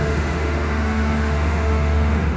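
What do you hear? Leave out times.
Caterpillar hydraulic excavator's diesel engine running while the boom and bucket are worked.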